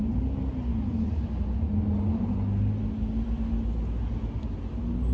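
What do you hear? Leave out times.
A motor vehicle's engine rumbles close by with a steady, slightly wavering hum.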